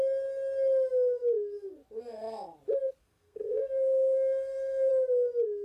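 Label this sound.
dove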